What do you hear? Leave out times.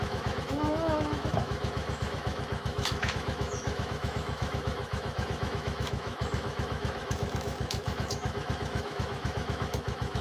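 Steady low drone of a running engine, pulsing fast and evenly throughout, with a few sharp clicks over it.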